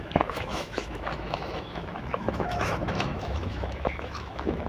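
Wet chewing and mouth smacking of someone eating a full mouthful of egg noodles fast, with scattered short clicks as a hand scoops up more noodles.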